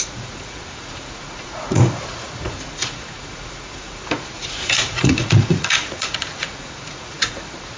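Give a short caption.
Hands handling a plastic smartphone cage rig and a thin stainless-steel wire lanyard tether: irregular clicks, taps and light knocks, with a few clusters of duller knocks as the frame is moved on the desk.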